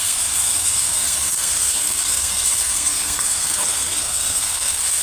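Chopped onions frying in hot oil in a steel kadai: a steady, soft sizzling hiss with a low rumble underneath.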